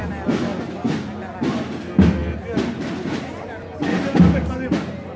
Leof. Alavanou, Tinos, Greece - Band playing at the litany
Anniversary of the Vision of Saint Pelagia.
People talking on the street while waiting for the litany of Saint Pelagia to approach. While it approaches and it goes by, we hear the band playing wind instruments and percussion and then we hear again people talking. Recorded with Zoom by the soundscape team of E.K.P.A. university for KINONO Tinos Art Gathering.